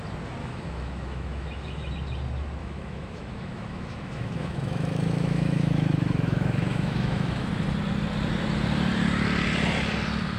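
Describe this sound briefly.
Road traffic passing close by: a heavy diesel truck's engine goes past loud.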